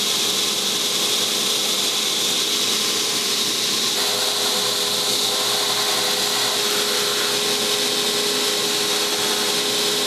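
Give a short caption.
Belt grinder running steadily, a constant motor hum under the hiss of the abrasive belt as a knife handle is ground and shaped against it.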